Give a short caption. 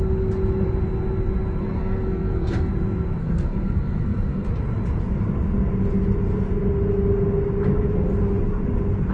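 Stadler RABe 515 "Mutz" double-deck electric train running along the line: a steady rumble of wheels on rails, with an electric drive hum that swells and fades and a few light clicks.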